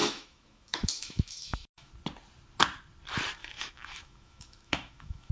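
Small toy figurines crushed under a canvas sneaker sole on a laminate floor: an irregular string of sharp cracks and crunches as the shoe presses and grinds down on them.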